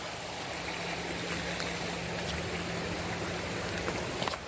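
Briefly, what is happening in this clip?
Shallow rocky stream rushing steadily over stones.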